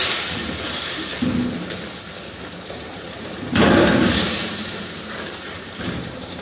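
Beef, onions and tomatoes sizzling in oil and meat juices in a metal karahi as they are stirred with a wooden spatula. The sizzle swells at the start and again about four seconds in, then eases off.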